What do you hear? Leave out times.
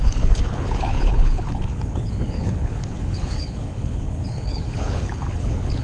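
Hull and water sounds from a Pelican Bass Raider 10e fishing kayak while a bass is played on a bent rod.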